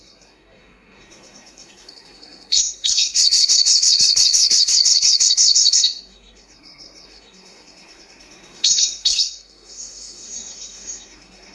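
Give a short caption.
Male olive-backed sunbird singing.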